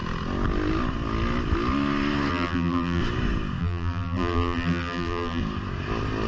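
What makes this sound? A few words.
dirt bike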